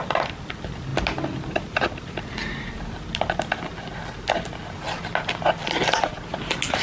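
Fingers handling and opening a perfume box: irregular light clicks, taps and scrapes on the box, with a brief hissing rustle near the end.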